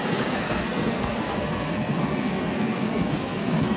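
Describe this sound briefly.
Battery-electric miniature Class 31 locomotive and riding truck running along the track. The wheels make a steady rumble and rattle on the rails.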